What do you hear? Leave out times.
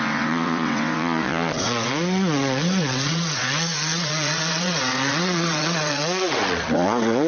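Enduro dirt bike engines racing through deep beach sand, revving hard with the pitch wavering rapidly up and down as the riders work the throttle.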